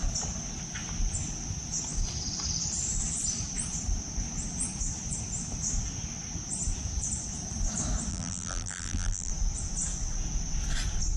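Steady high-pitched insect drone, with short bird chirps and a rising warble about three seconds in. A low rumble grows louder near the end.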